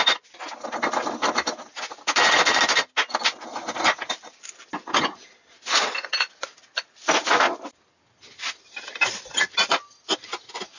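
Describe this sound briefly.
Metal workshop noises: sharp hammer blows on a steel gearbox shaft and clanks of metal parts.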